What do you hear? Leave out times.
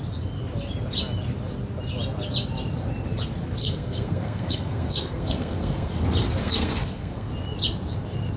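Small birds chirping.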